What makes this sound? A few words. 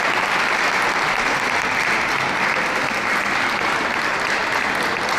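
applause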